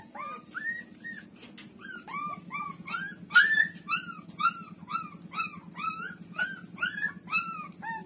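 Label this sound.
puppy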